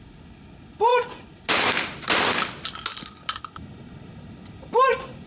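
A shouted "Pull!" about a second in, followed by two shots about half a second apart from a Baikal semi-automatic 12-gauge shotgun, each ringing out briefly. About four seconds later comes another shouted "Pull!" and a single shot near the end.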